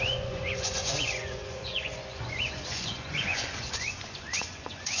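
Small woodland birds chirping over and over, short quick rising-and-falling notes. A few brief noisy bursts break in, about half a second in and again near the end.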